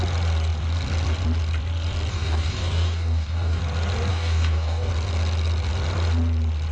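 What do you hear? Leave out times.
Demolition derby car's engine running loud from on board, revving up and falling back again and again as the car drives around the arena, with a heavy low drone throughout and a few short knocks.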